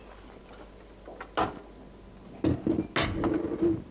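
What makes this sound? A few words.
telephone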